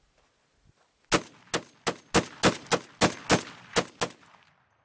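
Vigilance Rifles M14 .50 BMG gas-operated, piston-driven semi-automatic rifle firing a fast string of about ten loud shots in roughly three seconds, starting a little over a second in.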